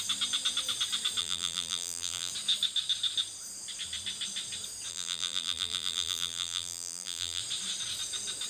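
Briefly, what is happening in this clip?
Night-time rainforest insect chorus.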